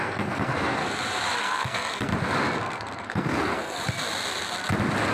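Fireworks going off: a rapid, unbroken run of overlapping bangs and crackling from bursting shells and firecrackers.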